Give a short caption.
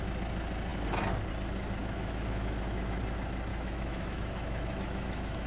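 Caterpillar backhoe loader's diesel engine running steadily, heard from inside the operator's cab.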